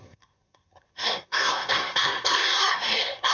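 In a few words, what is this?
laughter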